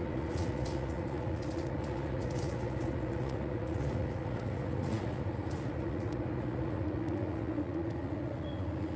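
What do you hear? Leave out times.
Inside a Renault Citybus 12M city bus under way: the steady drone of its diesel engine and drivetrain.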